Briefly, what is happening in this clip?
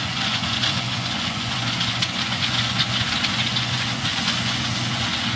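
John Deere 6620 combine harvesting corn: its diesel engine runs with a steady hum under a hiss, both growing gradually louder as the machine comes closer.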